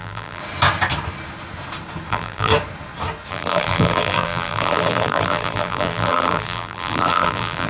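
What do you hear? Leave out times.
Irregular scraping, rubbing and clicking as fingers work an oven bake element's wires and push-on terminals against the oven's metal back wall, in uneven bursts with short knocks between.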